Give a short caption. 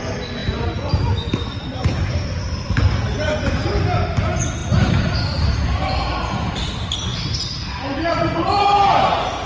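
Basketball game on a hardwood gym floor: the ball bouncing again and again, sneakers giving short high squeaks, and players calling out, all echoing in the large hall.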